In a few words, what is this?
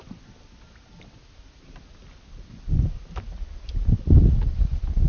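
footsteps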